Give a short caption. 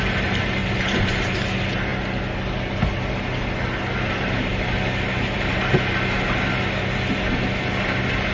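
Car engine idling steadily, with a few light knocks and clicks.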